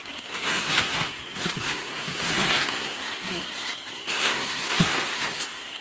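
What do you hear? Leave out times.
Plastic bag liner full of wood shavings rustling and crinkling in irregular bursts as it is handled.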